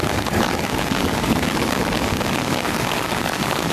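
Heavy rain pouring onto a wet street, a steady hiss, with the low rumble of traffic driving through it.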